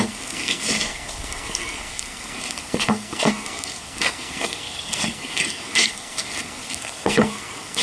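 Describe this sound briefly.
Wooden spoon stirring and scraping sticky flour dough in a carved wooden bowl: irregular soft knocks and scrapes of wood on wood.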